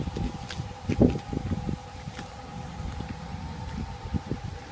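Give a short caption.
Wind buffeting the microphone outdoors in uneven low gusts.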